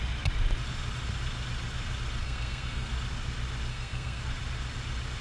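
Steady low engine rumble of a car ferry under way. A sharp click comes just after the start, and a knock about half a second in.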